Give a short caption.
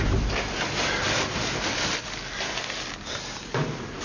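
A black plastic bag rustling and hurried footsteps as a man rushes in carrying it.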